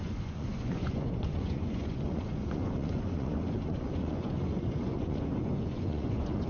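Wind buffeting the microphone and mountain bike tyres rolling over a dirt and gravel trail, a steady low rumble with a few faint ticks.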